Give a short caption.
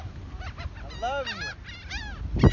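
A flock of seagulls calling overhead as they are fed: many short, overlapping cries.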